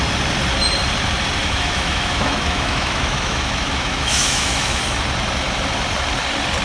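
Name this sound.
bus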